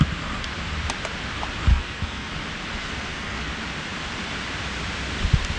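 Sustained storm wind blowing through trees: a steady rushing hiss, with three short low thumps, about a quarter second in, near two seconds and near the end.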